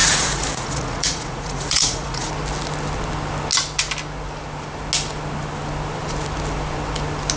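Flush cutters snipping cured resin support material off a 3D print, a handful of sharp snips spread over the first five seconds or so, over a steady low hum.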